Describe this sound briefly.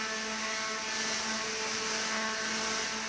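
Electric buzzing effect for Tesla coil lightning: a steady pitched hum with a hiss over it, unchanging in level.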